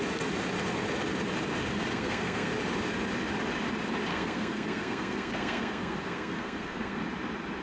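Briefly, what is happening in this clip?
R68A subway train pulling out of the station and running past.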